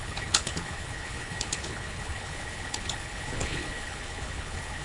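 A few separate computer keyboard keystrokes and clicks, spaced irregularly about a second apart, over a faint steady high-pitched whine.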